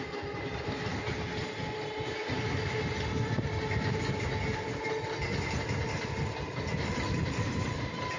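Indian suburban electric multiple-unit (EMU) local train running past, its wheels clattering over the rail joints, with a steady whine over the rumble.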